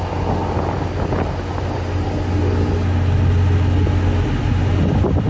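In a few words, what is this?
grain, truck engine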